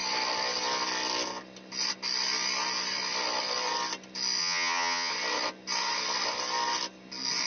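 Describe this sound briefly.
Fast-forwarded sound of a carbide turning tool cutting a spinning ash bowl blank on a Laguna lathe: a loud rushing scrape in repeated passes, each cut off briefly as the tool lifts.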